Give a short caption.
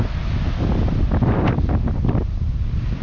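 Ocean surf washing onto a sandy beach, with strong wind buffeting the microphone.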